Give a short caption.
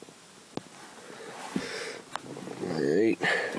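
A person shifting about in a cramped truck cab.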